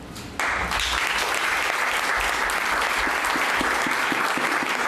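Small seated audience applauding, breaking out suddenly about half a second in and going on steadily.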